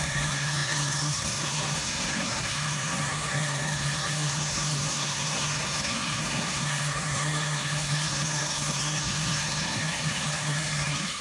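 Small LEGO Power Functions electric motor running steadily, whirring through its gears as it drives the robot's wheels around on a hardwood floor. The hum stops shortly before the end.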